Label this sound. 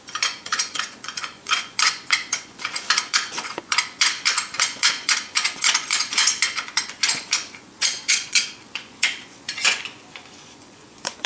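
wing nut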